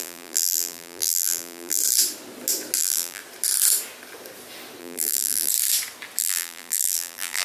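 Spinning fishing reel's mechanism ratcheting in about a dozen short bursts of rapid clicks, each lasting well under half a second.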